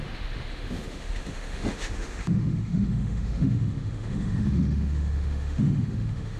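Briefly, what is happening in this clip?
Wind buffeting a ground-level camera's microphone, a loud, gusting low rumble.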